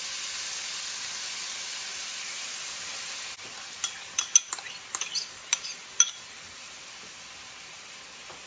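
Ground beef and minced garlic sizzling in hot oil in a pan: a steady hiss that drops a little about three seconds in. A run of sharp clicks follows between about three and a half and five and a half seconds in.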